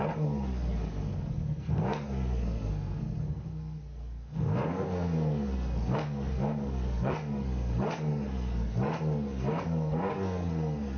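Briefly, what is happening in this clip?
A 2014 Mercedes-Benz GLK 350's 3.5-litre V6 revved in about a dozen quick blips through a newly fitted aftermarket exhaust, each rev climbing and dropping straight back.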